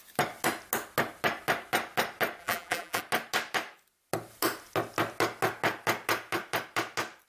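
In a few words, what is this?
chisel and mallet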